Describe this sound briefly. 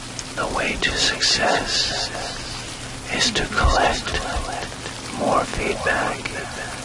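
Soft whispered voice-over over a steady rain recording, with a low steady isochronic tone underneath.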